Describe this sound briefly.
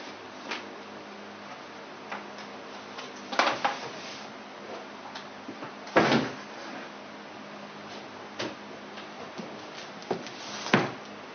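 A large cardboard box and paper being handled: scattered knocks, thuds and rustles.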